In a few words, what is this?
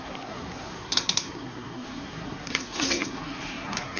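frying pan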